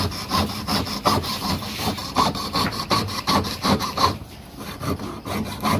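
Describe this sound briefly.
Jeweller's piercing saw cutting through a silver ring band: quick back-and-forth rasping strokes, stopping briefly several times. The band is being cut so the ring can be turned into a pendant.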